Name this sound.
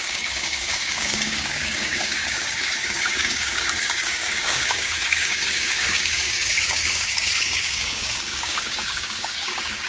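cow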